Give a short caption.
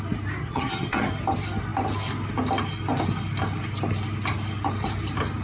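A wooden spatula stirring coriander, cumin, pepper and fenugreek seeds dry-roasting in a frying pan, with irregular scrapes and light taps against the pan over a steady low hum.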